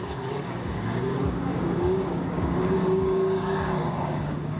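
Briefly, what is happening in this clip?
Off-road Jeep engine revving hard and unevenly as it drives through a mud course, its pitch rising and falling repeatedly.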